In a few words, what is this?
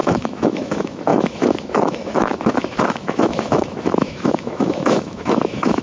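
footsteps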